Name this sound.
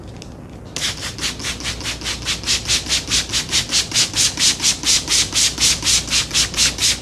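spray bottle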